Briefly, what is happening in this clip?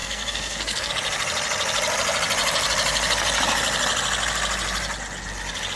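Rlaarlo XDKJ-006 1/14 RC buggy driving on asphalt, its brushless motor and drivetrain whirring along with tyre noise. It runs at low speed with the throttle limit turned down.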